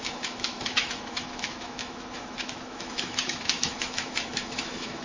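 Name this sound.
dog claws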